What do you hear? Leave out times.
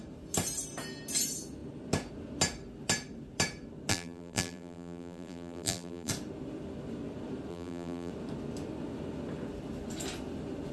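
Hand hammer striking a red-hot steel tomahawk head on the anvil.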